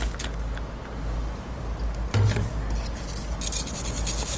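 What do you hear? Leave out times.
Hot-air rework station blowing onto a MacBook logic board during chip replacement: a steady rumble and hiss that thins out and comes back several times.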